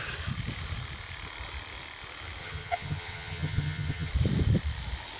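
Low, uneven rumbling of wind buffeting a phone microphone, mixed with handling bumps. It swells strongest a little before the end.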